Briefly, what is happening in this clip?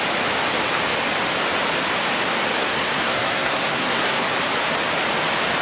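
Rushing water of a mountain stream cascading over rocks below a waterfall: a steady, even rush.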